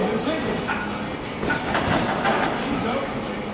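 Two boxers sparring: feet shuffling and thudding on the ring floor and gloves striking, with a sharp thump near the end, over indistinct voices.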